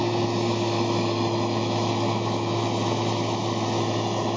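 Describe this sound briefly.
New Holland TM155 tractor's six-cylinder diesel engine running steadily under load while pulling a five-furrow plough through stubble: an even drone with a steady hum whose pitch holds nearly constant.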